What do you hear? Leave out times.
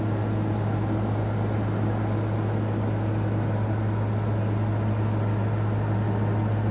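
A steady low machine hum that holds constant throughout.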